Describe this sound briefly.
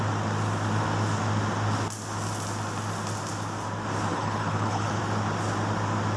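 Stick welding on the steel tubing of a hand trolley cart.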